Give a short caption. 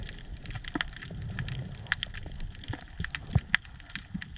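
Underwater ambience picked up by a camera in its housing.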